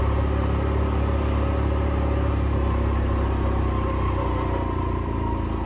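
A motor vehicle's engine running steadily at an even speed, a constant low drone that eases slightly about five seconds in.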